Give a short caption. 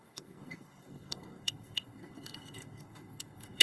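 Kitchen knife cutting set young-coconut agar jelly in a ceramic baking dish, its blade clicking faintly against the dish at irregular intervals.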